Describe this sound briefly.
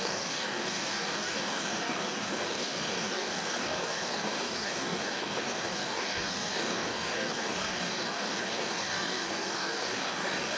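Union Pacific freight train passing.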